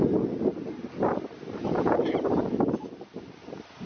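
Wind buffeting an outdoor microphone: a loud, uneven rumble that rises and falls in gusts.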